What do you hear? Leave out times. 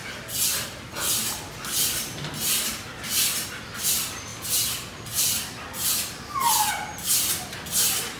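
Siberian husky puppies whining.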